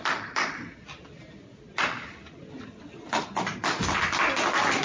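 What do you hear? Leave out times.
Audience applauding.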